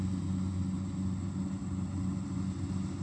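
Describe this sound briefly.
Kubota DC-60 rice combine harvester's diesel engine running at a steady drone as the machine cuts through the rice.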